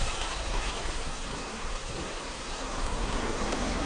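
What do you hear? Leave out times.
River water rushing through a wooden bucket water wheel, with water splashing and pouring from the turning wheel's buckets. A steady rush with deep low rumbles that come and go.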